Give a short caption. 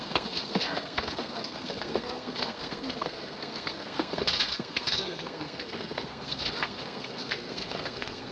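Scattered knocks and tack noise of mounted men and horses.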